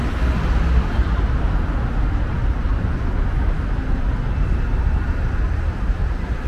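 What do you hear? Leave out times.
City street traffic noise: a steady rumble of cars passing along the road.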